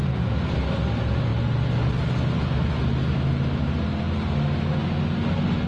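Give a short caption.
Mercedes-Benz O405G articulated bus heard from inside the cabin while under way: a steady diesel engine drone and road noise.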